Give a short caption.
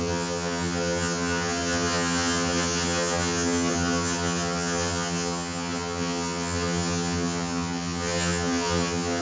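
Honeybees buzzing at the entrance of a nuc hive: a steady, continuous hum of many bees flying in and out, over a steady high hiss.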